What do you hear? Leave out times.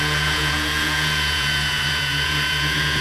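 FPV drone's electric motors and propellers whining, heard from the onboard camera.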